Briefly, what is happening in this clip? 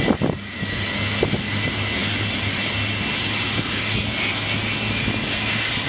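Rolls-Royce RB211 turbofans of a Boeing 747-400 running.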